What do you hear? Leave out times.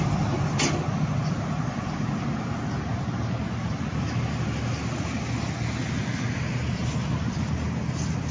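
Road traffic runs steadily alongside.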